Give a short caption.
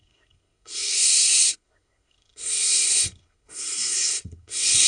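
Barn owl nestlings giving their long hissing 'snoring' calls, the food-begging call of barn owl chicks.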